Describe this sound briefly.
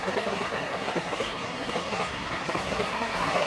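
Container freight train hauled by an EF210 electric locomotive passing close by: a loud, steady rumble with the regular clickety-clack of the wagons' wheels over the rail joints.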